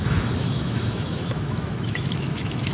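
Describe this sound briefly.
Liquid poured from a plastic cup into a small plastic mug in a light trickle.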